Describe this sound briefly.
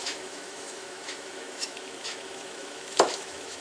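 A stainless steel bench scraper chopping hard-boiled eggs against a cutting board: a few sharp knocks of the blade hitting the board, about four in all, with faint soft taps between.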